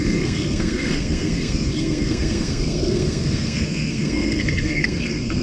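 Steady high drone of insects, with a few faint bird chirps, over a low steady rumble.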